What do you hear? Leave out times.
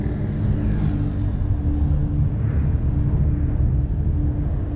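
Road traffic heard from a moving bicycle: cars, vans and a bus running close alongside over a steady low rumble.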